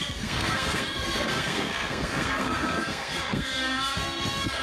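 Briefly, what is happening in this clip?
Synergy N7 nitro radio-controlled helicopter flying overhead: the whine of its engine and rotors keeps rising and falling in pitch with the manoeuvres.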